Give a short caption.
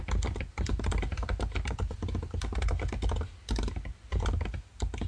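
Typing on a computer keyboard: quick runs of key clicks with brief pauses between them.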